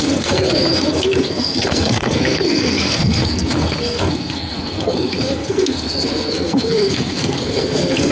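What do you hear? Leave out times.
A loft full of domestic pigeons cooing continuously in overlapping low calls, with a thin high chirping repeating over them and occasional short knocks.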